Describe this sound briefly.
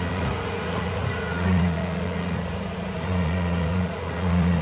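Small crawler rice combine harvester's diesel engine running under load as the machine works through deep mud, a steady drone that swells and eases several times.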